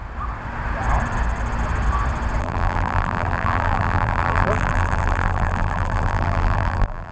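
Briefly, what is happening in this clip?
Outdoor ambience dominated by a fluctuating low rumble of wind on the microphone, with indistinct distant voices.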